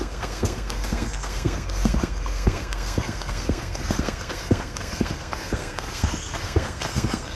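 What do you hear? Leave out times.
Footsteps walking steadily on a paved station platform.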